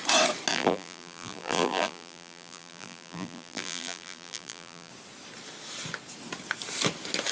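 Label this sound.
foil packaging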